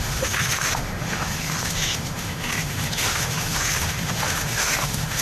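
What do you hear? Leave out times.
Wet sand-cement chunks squeezed and crumbled by hand into a tub of water: irregular splashes, sloshing and dribbles of falling grit.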